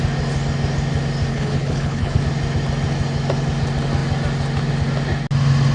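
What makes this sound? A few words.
motor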